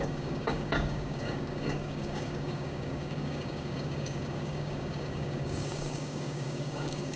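Two sharp metal clanks about half a second in as a steel box tube is set down on a steel welding table, over a steady low hum. A faint hiss starts suddenly near the end.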